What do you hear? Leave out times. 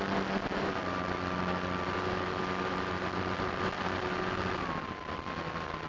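Radio-controlled T-28 model airplane's motor running steadily in flight, with airflow rushing over the wing.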